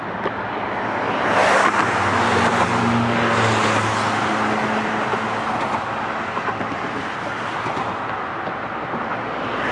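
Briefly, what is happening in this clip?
Road traffic on a highway, with cars passing by one after another.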